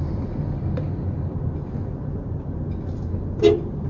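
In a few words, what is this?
car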